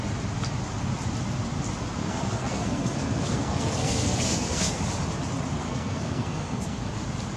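Steady rumbling background noise, with a brief rise in hiss about halfway through.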